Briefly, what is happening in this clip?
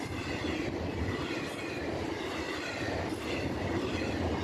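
Florida East Coast Railway intermodal freight cars running past close by at speed, a steady loud rumble with the clatter of wheels over rail joints.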